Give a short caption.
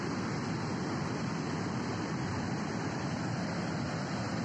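The Yamuna river in flood after torrential rain, a churning torrent rushing past with a loud, steady noise of water that does not let up.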